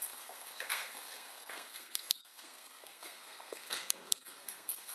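Scuffing footsteps and movement noise with several sharp clicks: two close together about two seconds in and two more about four seconds in.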